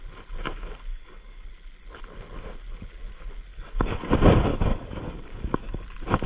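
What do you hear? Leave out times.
Rustling and scraping of a handheld camera being moved and rubbed while someone walks through grass, with light footfall clicks.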